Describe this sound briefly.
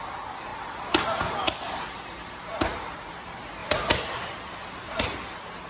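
Boxing gloves striking focus mitts.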